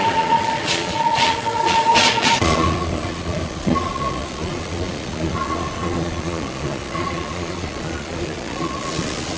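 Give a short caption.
Wooden mallet striking a die-cast aluminium engine block, irregular sharp knocks over a steady machine whine.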